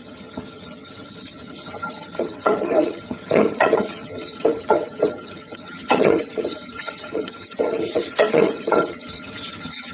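Sliced onions sizzling steadily in hot oil in a nonstick pan. From about one and a half seconds in, a wooden spatula repeatedly scrapes and knocks against the pan as the onions are stirred.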